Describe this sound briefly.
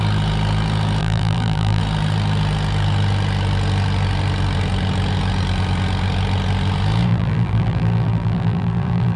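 Tractor engine running steadily under load at a low, even speed.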